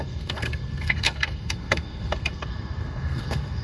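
Irregular sharp metal clicks and clinks from motorcycle tie-down strap hardware being handled and hooked up, with a low rumble of wind on the microphone.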